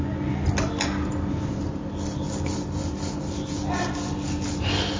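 A cut lime half dipped in salt and chilli powder is rubbed over a fire-roasted corn cob, rasping in rapid, repeated strokes.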